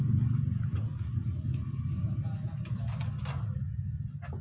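Electric fan motor with a rewound or repaired winding running, giving a steady low hum, with several light clicks and knocks from handling.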